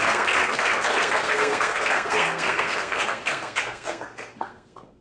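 Audience applauding with dense clapping, fading out over the last two seconds.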